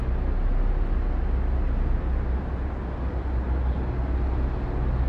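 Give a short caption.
Steady city street ambience: a continuous deep rumble of road traffic.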